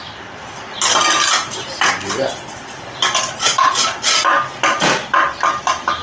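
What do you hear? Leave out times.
Bricklaying: a metal trowel tapping and scraping on hollow clay bricks and mortar, an irregular run of sharp clinks and scrapes.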